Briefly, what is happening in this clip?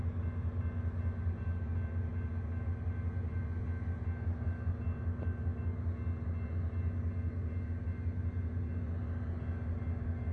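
SunRail diesel locomotive idling, a steady low engine drone that holds unchanged throughout.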